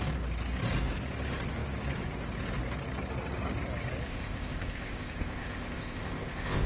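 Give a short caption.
Off-road vehicle engine running as it crawls along a rough dirt track.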